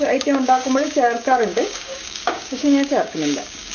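Wooden spatula stirring and tossing fried rice in a stone-coated nonstick pan. It scrapes the pan with repeated wavering squeaks and gives a few sharp taps, over a light sizzle.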